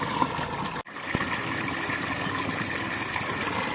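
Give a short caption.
Water running steadily.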